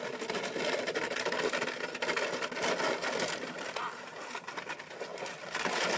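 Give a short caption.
Empty plastic water bottles crinkling and clattering as a puppy clambers through a trough full of them.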